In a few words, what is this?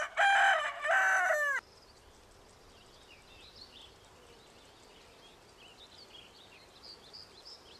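rooster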